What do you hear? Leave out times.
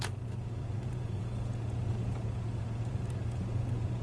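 Scattered light clicks and ticks, a dozen or so at uneven intervals, of a lock pick working the pins of a Medeco Biaxial lock cylinder, over a steady low hum.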